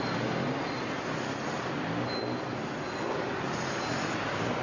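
A city bus's engine running steadily with traffic and road noise, heard from inside the moving bus.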